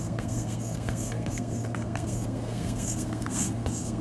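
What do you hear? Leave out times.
Chalk writing on a chalkboard, faint: a loose run of small taps and scratches as letters are formed, over a steady low hum.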